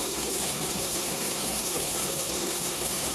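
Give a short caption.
Water gushing steadily from the fill spout of a 1960 AMC Kelvinator W70M top-load washing machine, splashing onto the clothes in the tub as the machine fills for the wash.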